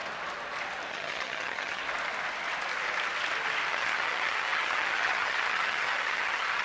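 Theatre audience applauding, dense steady clapping that holds for several seconds.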